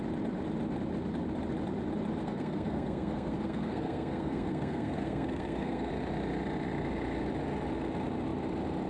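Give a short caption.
A field of IAME KA100 100cc two-stroke kart engines idling together, one of them close to the microphone. The sound is loud and steady throughout.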